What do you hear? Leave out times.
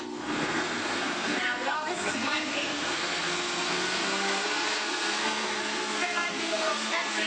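Countertop blender: a few clicks.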